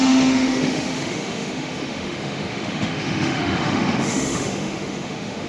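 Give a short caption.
A train running along the track past a station platform.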